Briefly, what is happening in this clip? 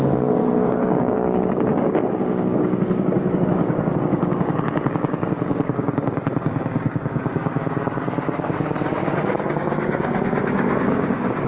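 Bell 214B-1 helicopter flying overhead, its two-bladed main rotor chopping over the turbine.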